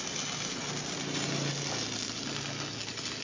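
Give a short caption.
Stick (manual arc) welding: the electrode's arc crackling and sizzling steadily as it burns down, laying a weld on a square steel tube frame.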